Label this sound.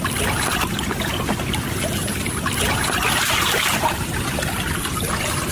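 stream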